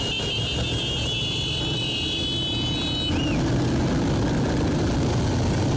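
A group of small motorcycles riding past, engines running steadily. A high steady tone over them cuts off about three seconds in.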